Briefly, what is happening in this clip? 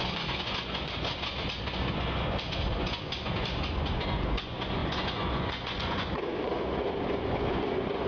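Roasted peanuts rattling and pouring out of a drum roaster as it discharges: a dense, steady hiss of many small clicks.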